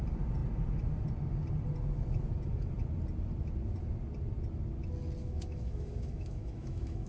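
Steady low rumble of a vehicle driving on a road, starting abruptly, with a faint steady hum above it and a few light clicks near the end.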